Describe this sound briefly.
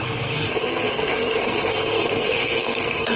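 Beef trotters sizzling in their own rendered fat in an aluminium pressure cooker while a wooden spoon stirs them: the bhunai, frying down the pressure-cooked meat.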